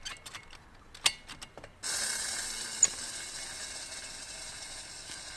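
LPG fill nozzle clicking as it is fitted onto the fill valve of a small refillable propane cylinder, then, about two seconds in, a sudden steady hiss of gas flowing through the nozzle into the cylinder, with one sharp click a second later.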